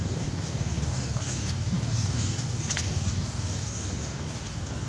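A steady low rumble with a few brief, faint clicks over it, the sharpest about three seconds in.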